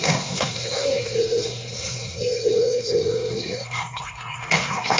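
Seasoned goat meat sizzling in hot oil in a cooking pot: a steady hiss. A few sharp clicks come near the start and again near the end.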